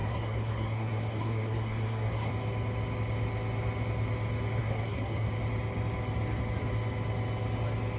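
Aerial ladder fire truck's diesel engine running steadily at raised revs to drive the ladder's hydraulics, a loud even drone with thin steady whining tones above it; it steps up in level right at the start.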